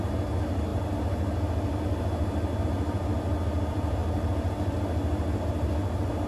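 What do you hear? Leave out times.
Siemens washing machine in its intermediate spin after the first rinse: drum and motor running at a steady speed, a constant low hum with a thin high whine over it.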